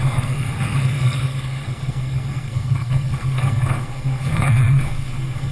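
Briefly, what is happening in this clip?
Off-road vehicle's engine running at low revs as it crawls up a rocky gully, a steady low drone that swells a few times, with a few short knocks.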